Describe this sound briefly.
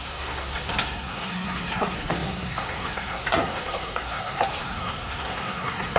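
Garlic, green chillies and curry leaves sizzling in hot oil in a kadai, with scattered sharp pops, while a wooden spatula stirs them through the oil.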